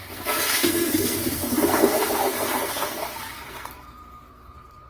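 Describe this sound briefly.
A 1990s Crane Plumbing Whirlton toilet with a flushometer valve flushing. There is a short knock as the flush valve handle is pushed.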